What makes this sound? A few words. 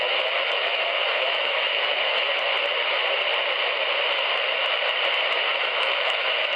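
CB radio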